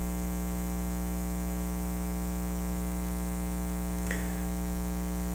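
Steady electrical mains hum with a faint hiss, even throughout.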